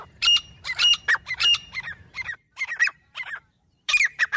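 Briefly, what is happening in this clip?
Grey francolin calling.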